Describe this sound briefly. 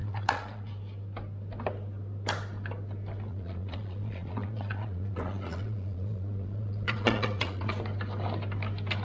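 Scattered clicks and taps of plastic and metal parts handled inside a desktop PC case as a HyperX RAM stick is fitted into its motherboard slot.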